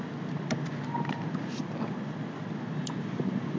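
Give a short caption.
Computer keyboard keystrokes and mouse clicks, scattered and irregular, over a steady low hum.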